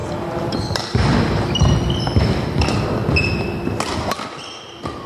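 Badminton rally on a sprung wooden hall floor: several sharp racket hits on the shuttlecock a second or two apart, with short high squeaks of court shoes and thuds of footwork between them.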